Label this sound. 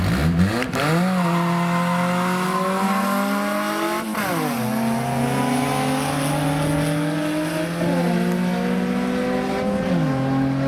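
car engine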